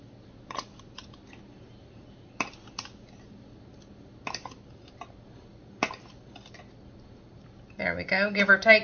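A few light, separate clicks and taps of a measuring spoon against a plastic spice jar while paprika is spooned out. A woman's voice comes in near the end.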